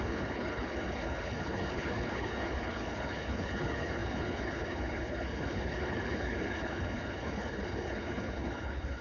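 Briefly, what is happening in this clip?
Electric commuter train, a Matangi multiple unit, running through a level crossing with a steady rumble, while the crossing's warning bells ring without pause.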